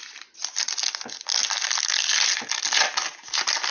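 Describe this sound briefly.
Foil trading-card pack wrappers being torn open and crinkled by hand.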